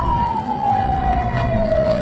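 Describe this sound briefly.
Emergency-vehicle siren sounding a slow wail.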